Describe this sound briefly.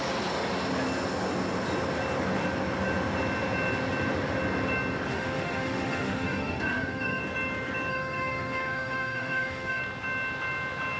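Amtrak California passenger train passing close by.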